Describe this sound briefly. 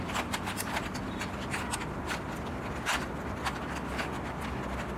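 3x3 puzzle cube being turned by hand: faint plastic clicks and scraping as the layers rotate.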